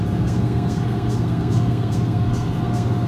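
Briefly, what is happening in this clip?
Automatic tunnel car wash machinery running, heard from inside the car: a steady mechanical hum and whine.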